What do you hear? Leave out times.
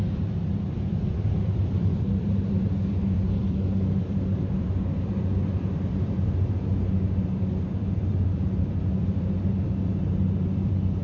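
Floatplane's propeller engine running at takeoff power, heard inside the cabin: a loud steady drone with a strong low hum, as the plane runs across the water and climbs away.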